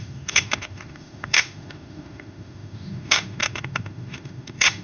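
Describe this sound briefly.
Sharp metallic clicks and taps from a homemade crossbow's trigger mechanism (an aluminium channel latch pivoting on screws, with a steel-rod trigger) as it is handled and worked by hand, about nine of them at irregular intervals.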